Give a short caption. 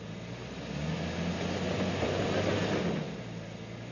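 Lifted Isuzu Trooper's engine revving up and down in short bursts as it crawls over rock ledges, with a few sharp knocks along the way.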